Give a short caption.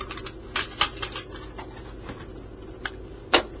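Irregular plastic clicks and clacks from a Magnavox D8443 boombox's cassette deck being handled by hand, its keys and parts worked.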